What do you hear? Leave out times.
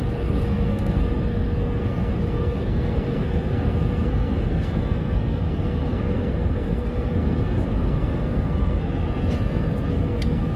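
Steady cabin noise inside an Airbus A320-200 on approach, heard at a window seat over the wing: an even low rumble of engines and airflow with two faint steady hums running through it.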